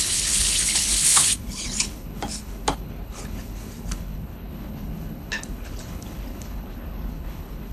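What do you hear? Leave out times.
Kitchen cooking sounds.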